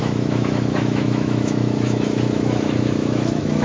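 An engine running steadily, its pitch shifting slightly near the end, with a few light clicks.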